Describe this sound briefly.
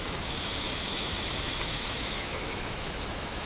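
Single twisted 22-gauge coil in a dripping atomizer sizzling.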